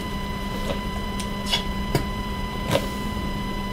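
A few faint, sharp clicks over a steady electrical hum, the clearest click about three seconds in.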